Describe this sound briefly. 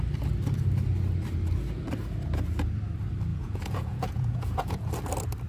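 Handling noise from a cardboard toy box and its packaging: scattered clicks, scrapes and rustles.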